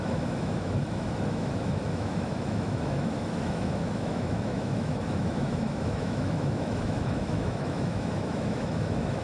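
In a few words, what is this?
water jet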